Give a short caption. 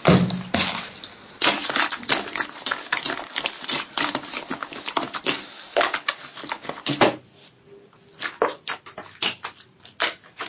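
Slime being squeezed and kneaded by hand: quick, dense crackling and popping.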